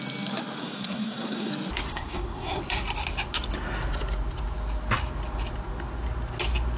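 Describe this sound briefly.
Small 3D-printed plastic parts and a thin metal axle rod handled and fitted together by hand: scattered light clicks and taps.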